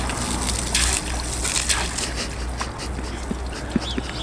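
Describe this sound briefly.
Water trickling and splashing in a water-filled trough as a garden hose sprays into it and a person sits and moves in the water, with irregular small splashes throughout.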